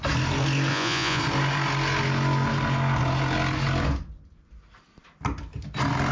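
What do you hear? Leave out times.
Handheld power tool running under load as it cuts away the ragged edge of a hole through the wall to enlarge it.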